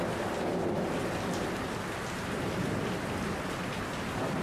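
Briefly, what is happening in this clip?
Steady rain falling on tree foliage, with four low rolling rumbles of thunder swelling up over it at intervals.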